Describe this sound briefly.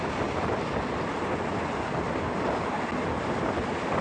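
Wind buffeting the microphone held out of a moving passenger train's window, over the steady running noise of the train.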